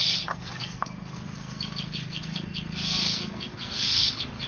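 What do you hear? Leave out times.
Hands squeezing and turning oil-coated cut taro stolons, potato sticks, onion and green chillies in a steel bowl.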